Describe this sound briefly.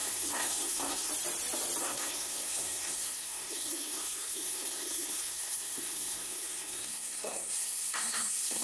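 Onions, curry leaves, chillies and tomatoes sizzling in hot oil in a metal kadai, stirred with a slotted steel spoon that scrapes and clinks against the pan over and over.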